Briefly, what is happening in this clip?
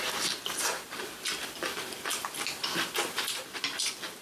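Close-miked chewing of braised kimchi with rice: a steady run of crisp crunches and wet mouth clicks, the cooked napa cabbage still crunchy.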